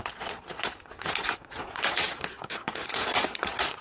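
Clear plastic blister packaging and cardboard of a toy-car multipack crackling and clicking in irregular sharp snaps as hands pry it open.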